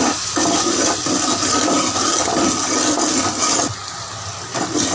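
Mutton and ground spices sizzling in hot oil in an aluminium pot while a steel ladle stirs and scrapes through them. This is the masala being roasted (bhuna) after the meat's water has dried off. The sizzle drops away about four seconds in.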